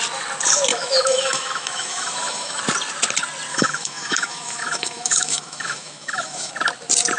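Fresh banana stalk fibre being torn and stripped by hand: crisp snaps and tearing, loudest in a cluster about two and a half to four seconds in. Behind it, an animal gives short calls over and over, about three a second.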